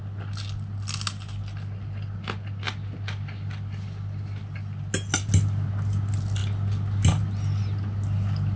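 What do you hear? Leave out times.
Metal fork and spoon clinking and scraping on a plate as someone eats noodles, with chewing in between; a few sharp clinks stand out.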